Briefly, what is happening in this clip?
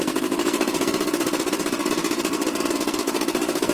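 Paramotor engine and propeller running at low throttle while warming up. The engine speed creeps up.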